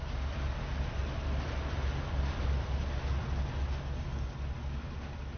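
Earthquake shaking a shop: a deep, continuous rumble with a dense clatter and crash of falling goods and shelving over it, swelling about half a second in.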